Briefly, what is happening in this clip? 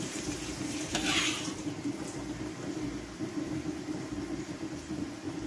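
Metal ladle scooping hot soy-sauce broth from a wok and pouring it over a plated fish.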